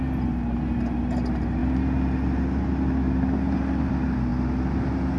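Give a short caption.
Kubota compact track loader's diesel engine working.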